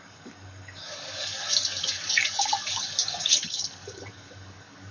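Kitchen tap running into a sink for about three seconds, a splashing hiss that starts about a second in and stops abruptly.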